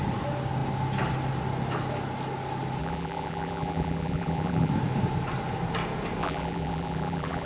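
Class 52 steam locomotive standing at rest, steam hissing from around its cylinders over a steady hum from its running machinery, with a few faint ticks.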